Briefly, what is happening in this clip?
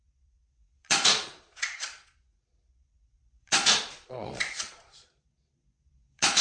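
Clear plastic toy pistol being worked and fired again and again.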